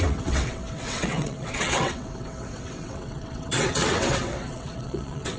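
An oven door opening and a metal baking sheet of raw meatballs being slid onto the rack, then the door shutting: a few short scraping and clunking noises, the loudest about three and a half seconds in.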